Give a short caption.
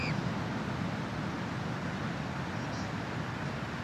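Steady ocean surf and wind rumble.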